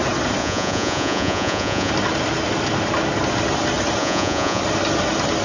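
Motorized vertical feed of a Topwell heavy-duty vertical turret milling machine running, driving the knee up or down with a steady mechanical hum and a faint held tone.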